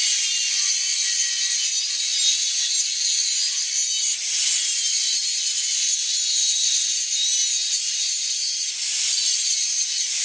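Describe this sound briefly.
Angle grinder with a cut-off disc cutting into thick steel plate: a steady, loud, high hiss that starts abruptly, with a couple of brief dips as the disc eases off. It is cutting a shallow marking groove along the weld line.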